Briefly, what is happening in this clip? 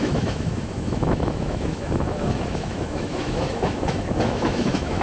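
Passenger train running at speed, heard from beside a coach window: a steady rumble of wheels on rail with frequent clickety-clack clicks as the wheels pass over rail joints.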